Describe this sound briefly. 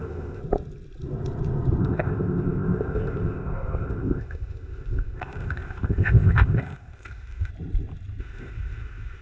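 Muffled underwater sound picked up by a diver's camera: a steady low rumble with droning, whine-like tones.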